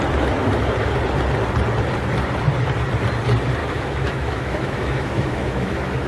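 OO gauge model train of Pullman coaches running along the track with a steady low rumble of wheels on rail.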